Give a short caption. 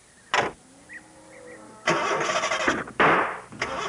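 A door shuts with a few clicks and a knock.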